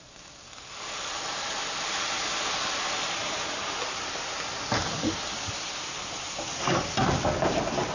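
Brandy sizzling and hissing in a hot skillet of sautéed mushrooms as it is flambéed. The hiss starts about half a second in and then holds steady. There is a knock around the middle and a few clanks near the end as the pan is shaken on the gas burner grate.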